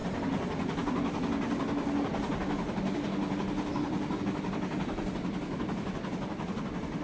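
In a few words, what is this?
steam locomotive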